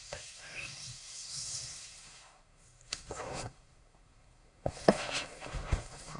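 Gloved hands handling cardboard iPhone boxes: a long sliding rub across the cardboard, a brief scrape, then a cluster of taps and knocks as the boxes are brought together, the sharpest about four and a half seconds in.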